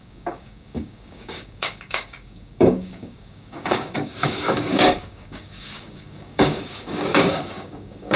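Pen scratching quick strokes on paper, with a heavier knock and some rubbing against the wooden drawing board. The strokes come in irregular clusters.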